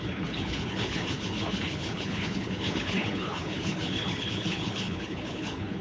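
Oil pastel rubbing lightly across drawing paper in repeated short strokes, a faint scratchy shading sound.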